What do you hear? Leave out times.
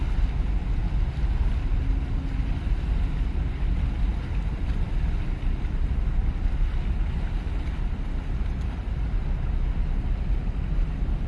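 Steady low rumble of wind buffeting the microphone and water washing around the breakwater's concrete blocks, with a faint low drone from a large container ship passing close by.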